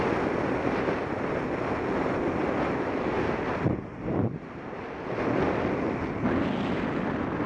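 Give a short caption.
Steady wind rushing over the microphone of a Contour Roam action camera as it travels along a paved path, mixed with rolling road noise.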